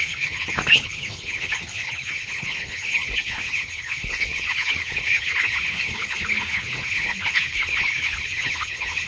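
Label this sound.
chicks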